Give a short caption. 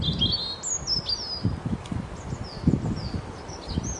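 Several small birds chirping in short, mostly falling high notes.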